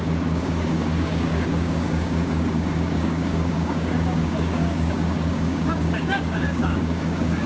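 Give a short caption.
Plastic film pre-washer machine running, a steady low machine hum with a noisy wash over it.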